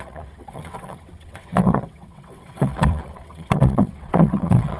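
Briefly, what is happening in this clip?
Irregular knocks, rubbing and splashing on a plastic sit-on-top kayak as a caught fish is lifted aboard and handled, over water lapping at the hull.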